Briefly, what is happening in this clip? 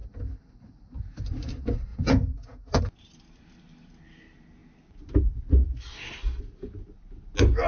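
Wrenches and sockets clanking and knocking against a badly corroded fitting on a plastic boat fuel tank as they are set on it and levered to break it free, with several sharp metallic knocks at irregular gaps.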